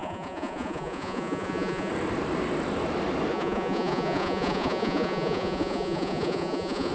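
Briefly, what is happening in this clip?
Jet engines of a Boeing 737-800 airliner at taxi power, a steady rushing drone.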